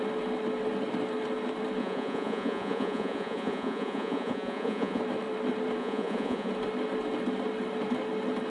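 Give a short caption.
Wug2-83A coffee grinder's motor running its 83 mm flat burrs at a steady speed of about 360 rpm, a constant whirring hum with a clear steady tone that does not change.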